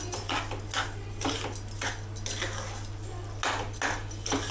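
A spoon stirring and scraping grated carrots and granulated sugar around a metal pot, with scraping strokes about twice a second. The sugar has just gone in and is being mixed through the carrots for gajar ka halwa.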